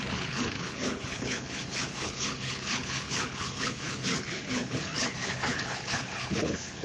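Hand saw cutting timber in quick, even back-and-forth strokes, a repeating rasp of teeth through wood.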